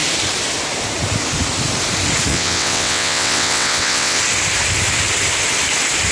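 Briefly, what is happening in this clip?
Waterfall cascading over rock ledges, a steady rushing of water.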